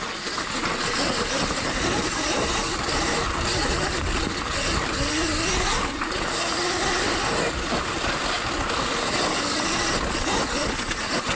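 Sur Ron Light Bee X electric dirt bike being ridden over rocky singletrack: a motor and chain-drive whine that rises and falls with the throttle, over a heavy rumble of wind and ground noise and the knocks of the tyres and suspension hitting rocks.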